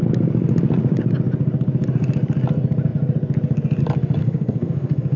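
A small engine running steadily with a fast, even chugging pulse, with a few faint clicks over it.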